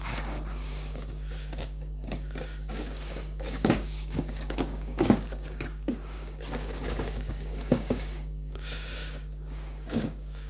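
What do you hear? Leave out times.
Cardboard model-kit box being handled and opened: scattered light knocks, scrapes and clicks, with plastic bags of kit parts rustling.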